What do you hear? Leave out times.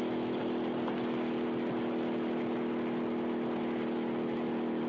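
Cruiser motorcycle engine running steadily at highway cruising speed, with wind rushing over the microphone.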